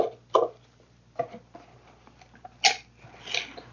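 Plastic wrap crinkling in about five short rustles as it is pressed down over the rim of a metal baking pan, the sharpest about three seconds in.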